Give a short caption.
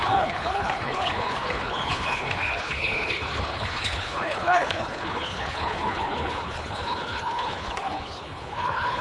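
Sports-hall ambience.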